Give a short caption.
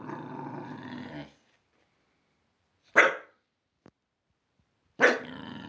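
Staffordshire bull terrier growling low.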